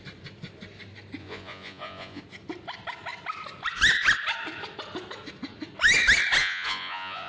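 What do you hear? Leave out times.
Male Bichon Frise whimpering.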